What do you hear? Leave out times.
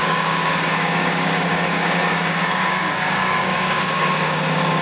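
Sport motorcycle engine running at road speed, heard from on the bike, its note rising and falling gently through the bends.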